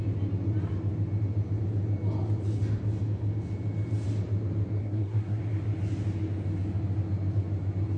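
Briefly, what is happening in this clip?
Steady low machine hum, unbroken throughout, with faint background voices and occasional light clicks.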